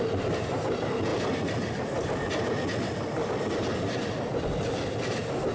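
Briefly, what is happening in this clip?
JR Chuo Line E233-0 series electric train passing at close range: loud running noise of wheels on rail with repeated clacks.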